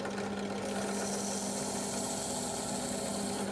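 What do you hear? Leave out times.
Drill press motor running at a steady hum, spinning a wire wheel against which a small brass ring is held. This gives a high scratching hiss that breaks off briefly several times when the ring is lifted off the wheel.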